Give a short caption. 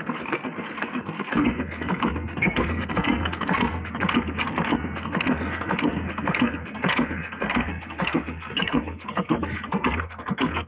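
Large Petter diesel engine being hand-cranked for a cold start: a rising whirr of the crank turning.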